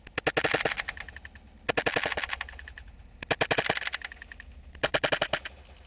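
FN Five-seven CO2 blowback airsoft pistol firing: four short bursts of rapid sharp pops, about a second and a half apart.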